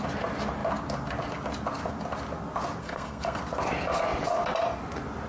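Small metal nut being spun off by hand from the threaded bushing of a coffee grinder's timer switch: light scraping and scattered small clicks of metal against the plastic housing, louder about three and a half to four and a half seconds in.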